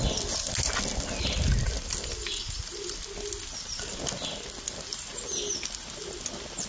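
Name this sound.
wind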